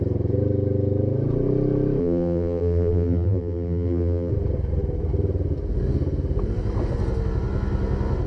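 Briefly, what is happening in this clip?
Side-by-side UTV engine running loud and steady, blipped hard several times with the pitch sweeping up and back down in quick revs.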